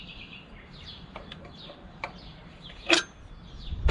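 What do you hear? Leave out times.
Small birds chirping steadily, with a few sharp knocks and clicks from hands working spark plug wire boots back onto the tractor engine.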